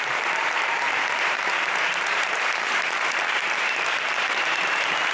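Theatre audience applauding, a dense and steady clapping.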